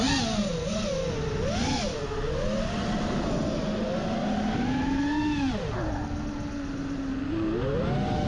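FPV racing quadcopter's four Emax ECO 2207 2400KV brushless motors and props whining in flight. The pitch swoops up and down with the throttle, settles to a steadier lower hum about two-thirds of the way in, then climbs again near the end.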